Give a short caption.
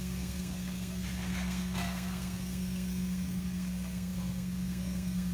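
Construction site noise: a steady engine hum from machinery.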